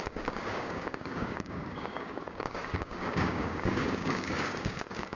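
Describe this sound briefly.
Many fireworks and firecrackers going off without a break.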